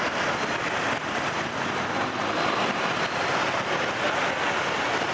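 Steady street traffic noise, an even rush of vehicle and road sound with no single event standing out.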